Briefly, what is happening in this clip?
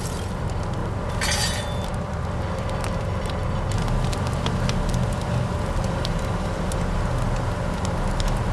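Coal forge fire crackling and hissing as it is built up into a working fire, over a steady low hum, with several short louder rushes of noise.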